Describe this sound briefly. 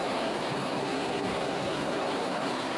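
Mountain river water rushing steadily over rocks.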